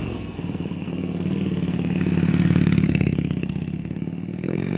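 Motorcycle engine running, swelling in loudness and easing off, then rising in pitch near the end as it is revved.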